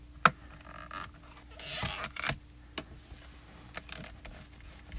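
Handling of a MISTI stamp-positioning tool: a sharp plastic clack about half a second in, then soft rubbing and a few light clicks as the clear lid is pressed down and swung open off the stamped card.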